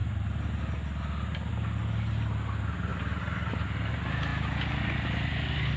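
A small engine running steadily, with a hiss over it that grows a little louder in the second half.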